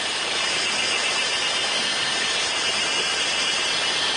種瓜坑, 埔里鎮成功里 - Cicada and stream sounds
Cicada and stream sounds
Zoom H2n MS+XY